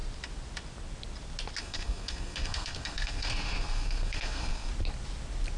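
Computer keyboard keys clicking as someone types, in irregular keystrokes that are densest in the middle, over a faint low hum.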